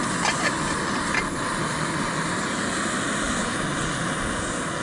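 Metal lid clinking down onto an MSR cooking pot, four clinks in the first second and a half, over the steady hiss of a canister camp stove burning.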